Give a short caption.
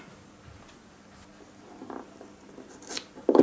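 Handling noises: a round plug and its cable being pushed into a socket on the case of an old valve sound amplifier.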